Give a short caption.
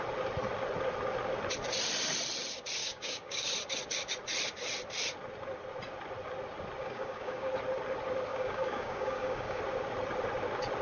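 Belt-driven wood lathe running with a steady motor hum while a hand-held turning tool cuts the spinning wooden blank with a harsh rasping scrape.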